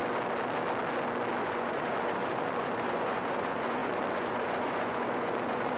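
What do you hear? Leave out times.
Electric motor and propeller of an FPV Raptor radio-controlled plane running at a constant steady pitch in flight, mixed with heavy wind rush over the onboard camera.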